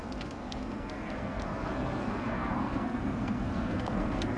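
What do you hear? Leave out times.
Airbus A330-300 jet engines at take-off and climb power.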